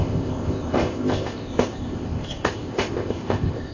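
Passenger train running along the track, a steady low rumble with irregular sharp wheel clacks, the loudest about a second in.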